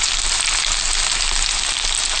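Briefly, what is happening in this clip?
Meat deep frying in hot oil: a dense sizzle full of fine crackles and pops, growing steadily louder.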